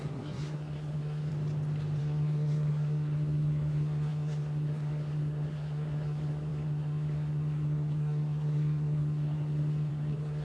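A steady low mechanical hum at one fixed pitch, unchanging throughout.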